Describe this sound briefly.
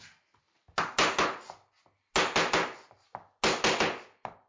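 Hammer striking a wooden tapping block held against the edge of a stone-composite vinyl floor plank, knocking the plank into place.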